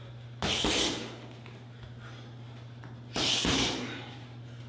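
Punches smacking into handheld focus pads in two jab-cross combinations. Each is a quick pair of hits about a quarter second apart, the first pair about half a second in and the second about three and a half seconds in, over a steady low hum.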